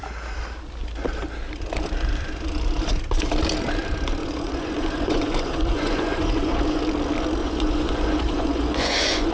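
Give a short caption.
Specialized Camber Comp 650b mountain bike rolling down a rocky dirt-and-gravel trail: a steady tyre-and-frame rattle over the loose surface, punctuated by sharp knocks from bumps.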